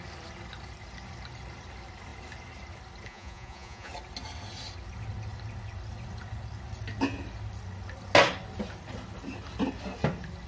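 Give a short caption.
Corn-flour tortilla chips deep-frying in hot oil, a steady sizzle and bubbling.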